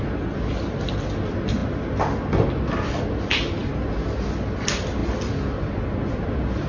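Steady low background hiss of a small room, with a few faint short clicks and taps.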